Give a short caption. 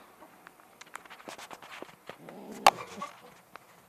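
Handling noise: irregular sharp knocks and clicks as the phone is moved about inside a cardboard box lined with fleece bedding.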